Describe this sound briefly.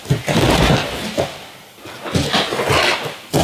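Bare feet stepping and scuffing on gym mats and bodies colliding as two men drill a double-leg takedown.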